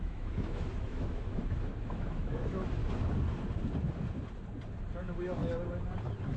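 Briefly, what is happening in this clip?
Wind on the microphone and waves washing against the hull of an offshore fishing boat, with a steady low rumble beneath.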